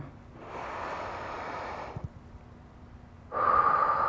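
A woman breathing deeply: an audible breath out through the mouth lasting about a second and a half, a short pause, then a deep breath in beginning near the end.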